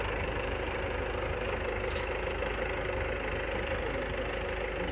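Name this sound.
tractor engine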